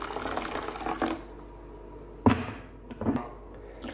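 Boiling water poured from a kettle into a plastic bowl, a steady splashing pour that stops after about a second, followed by a single sharp knock.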